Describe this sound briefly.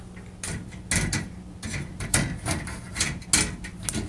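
Fluorescent tube being twisted out of a ceiling fixture's lamp sockets and an LED tube fitted in its place: irregular clicks, knocks and rattles of plastic and glass against the metal fixture, with a steady low hum underneath.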